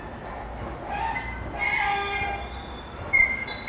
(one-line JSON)
{"title": "Lindower Str., Berlin, Deutschland - The Escalator Acts Up/Die Rolltreppe spielt auf", "date": "2018-09-03 13:02:00", "description": "S-Bahn station Berlin Wedding. At noon. Many people come out of the subway, drive up the escalator in a glass-roofed room to the S-Bahn, others go down the steps next to it to the subway. In between is the busy Müllerstraße. All the sounds come from this escalator. I walk around and take the stairs. Most people react unmoved to the sounds as if it were everyday life in Berlin. Three hours later, the escalator is noiselessly rhythmic again.\nS-Bahn Station Berlin Wedding. Mittags. Viele Leute kommen aus der U-Bahn, fahren die Rolltreppe in einem glasüberdachten Raum zur S-Bahn hoch, andere gehen die Stufen daneben zur U-Bahn runter. Dazwischen die vielbefahrene Müllerstraße. Die Geräusche kommen alle nur von dieser einen Rolltreppe. Ich umlaufe und befahre die Treppe. Die meisten Menschen reagieren unbewegt auf die Geräuschkulisse, als sei das Alltag in Berlin. Drei Stunden später ist die Treppe wieder geräuschlos rhythmisch.", "latitude": "52.54", "longitude": "13.37", "altitude": "38", "timezone": "GMT+1"}